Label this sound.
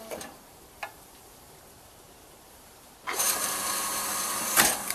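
log splitter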